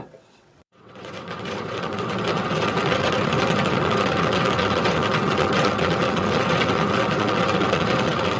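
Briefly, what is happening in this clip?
A few faint clicks.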